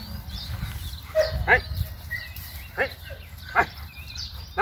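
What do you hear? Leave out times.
Scattered short animal calls and a man's voice now and then, over sharp clicks and knocks and a low steady background rumble.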